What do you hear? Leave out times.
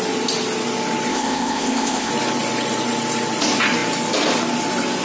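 Automatic washing machine's drain pump running with a steady hum as water flows out of the drain hose onto the floor by the drain.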